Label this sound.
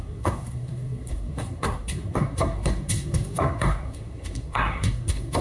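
spatula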